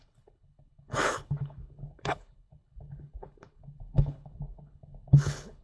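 Footsteps through dry leaf litter and twigs, with scattered small crackles and the low bumping of a handheld camera. Two short, loud hissing rushes of noise right at the microphone stand out, about half a second in and near the end.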